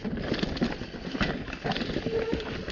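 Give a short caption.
Mountain bike rolling down a rough dirt trail.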